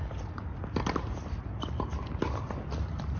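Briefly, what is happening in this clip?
Tennis rally on a hard court: sharp racket-on-ball strikes.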